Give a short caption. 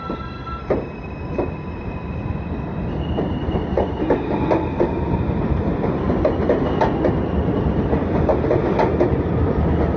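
New York City subway train pulling out of an elevated station.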